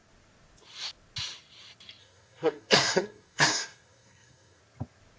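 A person coughing and clearing their throat over an online call: two softer coughs, then a cluster of louder ones about three seconds in, followed by a single click near the end.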